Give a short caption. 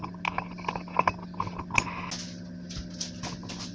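Tyre and metal bead spreader being handled on a tyre changer.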